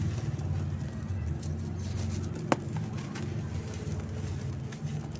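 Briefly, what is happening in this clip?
Hands crumbling and rubbing dry red dirt and cement into a basin of water, with scattered sharp crunches over a steady low hum. Birds call in the background.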